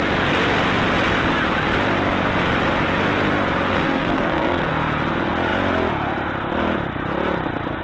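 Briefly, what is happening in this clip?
Off-road dirt bike engine running loud and close, its revs rising and falling as the bike rides a rough trail.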